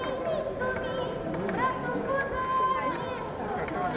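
A voice throughout, with outdoor crowd noise behind it.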